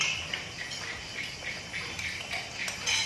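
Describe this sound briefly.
Spoons and forks clicking lightly against ceramic plates as several people eat, with a steady chirping of crickets behind.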